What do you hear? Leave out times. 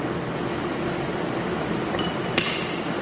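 A steady hum throughout.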